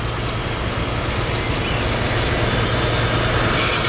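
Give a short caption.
DR class 118 twin-engine diesel-hydraulic locomotive approaching under power with a freight train of hopper wagons.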